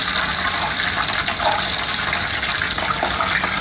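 Breaded chicken pieces deep-frying in a pot of hot vegetable oil: a steady sizzle with small crackles.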